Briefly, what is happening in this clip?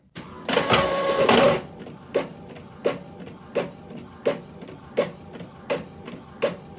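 Epson EcoTank L3211 inkjet printer printing a sheet of holographic vinyl.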